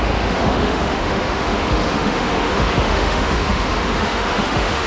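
Fast, shallow freestone river rushing over rocks in pocket water close by: a steady rush with an uneven low rumble underneath.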